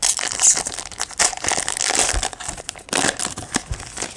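Foil wrapper of a 2012 Bowman baseball card pack crinkling and tearing as it is opened, a run of sharp crackles that dies away near the end.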